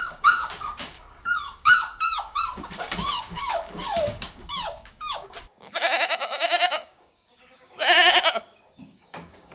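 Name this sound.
animals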